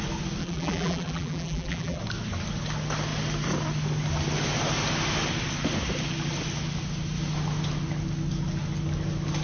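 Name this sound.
water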